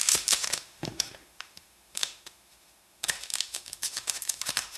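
Foil Pokémon booster pack wrapper crinkling and crackling as it is handled, in short bursts that get denser over the last two seconds.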